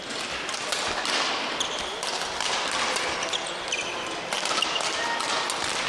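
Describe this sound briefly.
Sports hall during badminton play.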